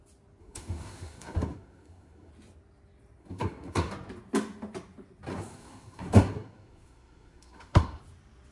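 Kitchen cabinet and appliance doors being opened and shut, with items handled: a string of about six separate clunks and knocks, the loudest about two-thirds through, over a faint steady hum.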